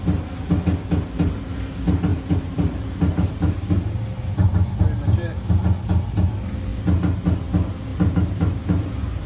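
Shop machinery running with a steady, rhythmic low throb, about three pulses a second.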